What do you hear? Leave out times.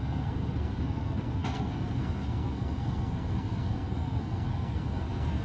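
Massey Ferguson MF-487 combine harvester running steadily while its unloading auger discharges grain from the tank onto a tarp.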